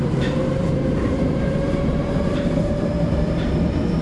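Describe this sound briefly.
Osaka Midosuji Line 10-series subway train with an IGBT-VVVF inverter, running: a steady rumble of wheels on rail with scattered rail-joint clicks.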